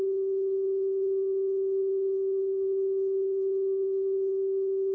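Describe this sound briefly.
Steady line-up test tone played over SMPTE colour bars at the head of a videotape.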